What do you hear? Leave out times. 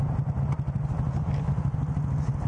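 2017 Honda Grom's 125 cc single-cylinder engine, fitted with a Yoshimura RS-2 full exhaust, idling steadily at a stop, with other small motorcycles idling alongside.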